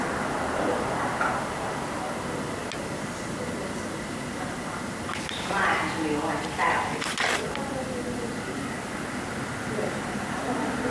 Hermann-Föge-Weg, Göttingen, Germany - Blurred conversation
Recorder: SONY IC recorder ICD-PX333
Blurred conversation among women scholars.